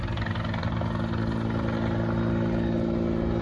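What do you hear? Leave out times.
Military helicopter flying low overhead: a steady hum of rotor and turbine.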